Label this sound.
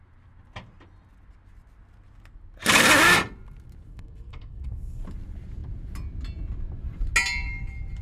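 power tool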